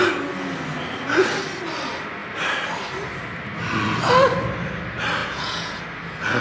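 A person gasping and breathing hard, in short breaths about once a second, some with a brief voiced catch.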